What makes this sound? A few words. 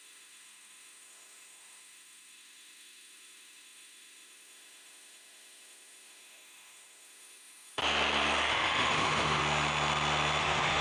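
polisher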